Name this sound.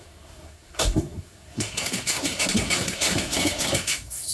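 sewing machine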